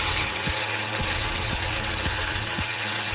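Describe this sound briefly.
Handheld rotary tool with a small abrasive drum grinding rust off a steel lamp guard ring: a steady high whine over a continuous grinding hiss.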